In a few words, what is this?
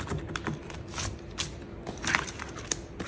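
paper money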